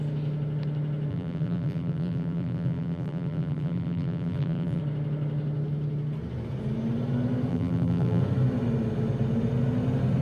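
NefAZ 5299 city bus engine heard from inside the passenger cabin as the bus drives, running at a steady note. About six and a half seconds in, the note changes, grows louder and wavers up and down.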